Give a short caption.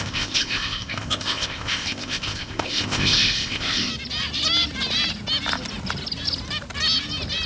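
A flock of zebra finches calling with many short, repeated calls and fluttering their wings as they come down to feed.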